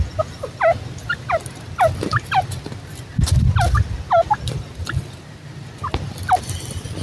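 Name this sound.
francolin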